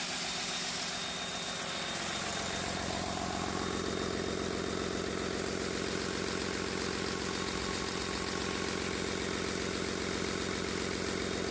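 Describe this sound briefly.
2009 Cummins ISB 6.7-litre inline-six turbo-diesel engine running steadily at idle on a test stand.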